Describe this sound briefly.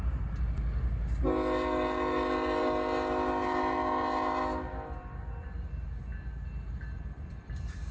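Lead locomotive BNSF 7950's air horn sounding the grade-crossing signal, two long blasts, a short one.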